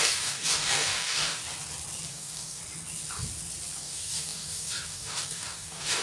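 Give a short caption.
Hands squeezing soap-soaked sponges: wet squelching and the crackle of dense suds.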